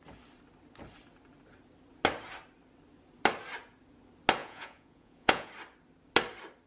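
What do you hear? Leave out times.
Chalk knocked against a chalkboard easel: a few faint taps.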